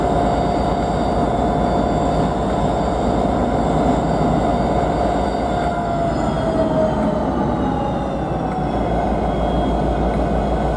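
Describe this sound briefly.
Diesel locomotive engines running at a station platform: a steady whine over a low rumble.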